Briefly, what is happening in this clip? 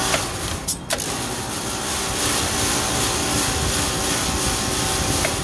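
Walk-in freezer condensing unit with a scroll compressor, running with a steady mechanical hum. The unit is short-cycling.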